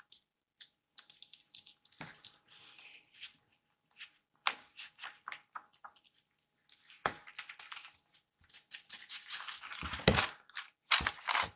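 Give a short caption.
Kittens playing on a carpeted floor: quiet, irregular scuffing, scratching and rustling as their paws scrabble on the carpet and bat at a toy, with a few light knocks.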